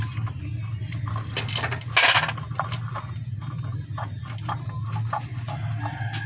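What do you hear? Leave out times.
Metal clinks and knocks as the cylinder block of a 100cc motorcycle engine is worked loose and slid off its studs over the piston by hand.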